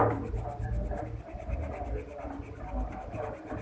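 Coloured pencil shading on paper: faint, quick back-and-forth scratching strokes, with one louder scrape just after the start.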